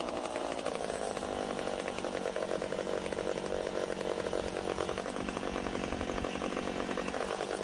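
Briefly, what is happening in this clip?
Ported McCulloch Super Pro 70 two-stroke chainsaw running on its first start after porting and reassembly, revved again and again, its pitch falling back after each rev. It runs on only a small splash of fuel in the tank.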